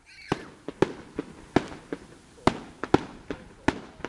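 Aerial fireworks shells bursting overhead: more than a dozen sharp bangs in quick, uneven succession, starting about half a second in.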